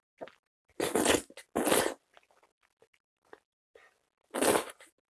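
Slurping of ulmyeon wheat noodles from a thick, starchy broth: three loud slurps, about half a second in, about one and a half seconds in and near the end, with faint chewing clicks between them.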